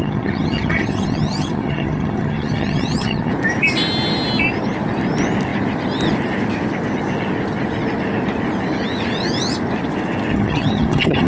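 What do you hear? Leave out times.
Marsh ambience: scattered short chirps and whistles of small birds.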